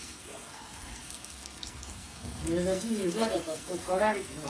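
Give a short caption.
Syrniki frying in oil in a pan, with a steady sizzle and occasional light clicks of a fork against the pan as the pancakes are turned.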